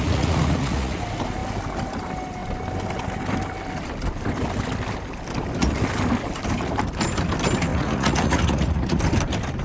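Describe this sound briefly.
MasterCraft ski boat's engine running close by, with wind buffeting the microphone.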